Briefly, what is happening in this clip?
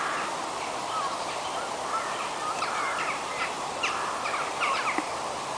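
Many crows cawing, their calls overlapping in a continuous chorus.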